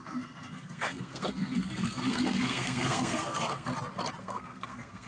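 LEGO 60197 passenger train running on plastic LEGO track: a steady hum from its electric motor, a few sharp clicks from the wheels and couplings, and a hissing rush that grows louder around the middle.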